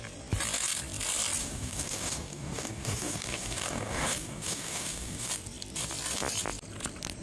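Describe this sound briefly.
Irregular rustling and crackling of dry grass and leaves as a freshly landed tilapia flaps on the bank and is handled.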